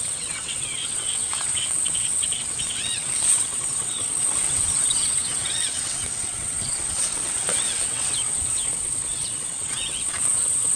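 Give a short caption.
Outdoor insect chorus.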